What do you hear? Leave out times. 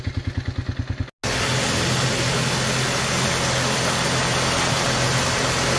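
Off-road vehicle's engine running at speed on a gravel trail, with tyre and wind noise.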